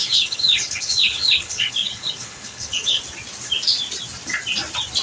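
Birds chirping: a busy run of short, high calls, many of them sweeping downward, fading in just after the start.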